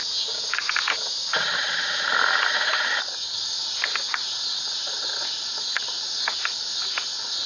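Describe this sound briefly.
Steady high-pitched chorus of insects.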